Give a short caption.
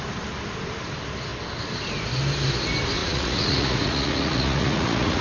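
A train crossing a high concrete viaduct.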